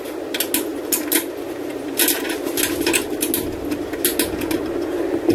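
Clicks and clinks of a roof-rack shovel holder bracket as it is handled and fitted onto the rack's rail: a dozen or so sharp, separate clicks. A low rumble comes in near the end.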